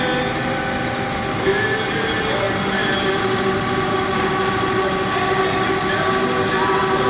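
Metal lathe running steadily with its gear whine while a cutting tool skims the burnt copper commutator of a 3 kW DC series motor, turning it true. About two and a half seconds in, a fine scratchy hiss of the cut grows stronger.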